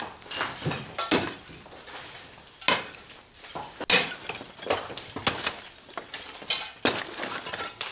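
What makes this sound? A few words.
demolition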